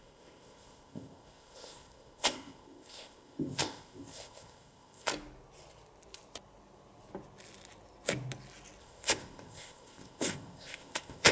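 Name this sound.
slime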